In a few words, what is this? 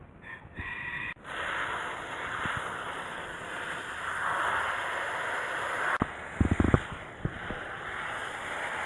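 hose nozzle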